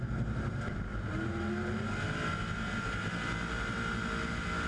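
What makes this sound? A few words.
race car engine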